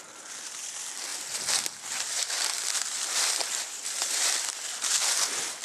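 Dry fallen leaves rustling and crackling, in uneven surges that swell and fade.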